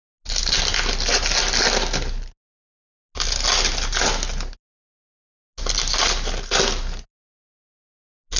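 Wrappers of 2021 Donruss baseball card packs being torn open and crinkled by hand, in four crackly bursts of one to two seconds each with silence between them.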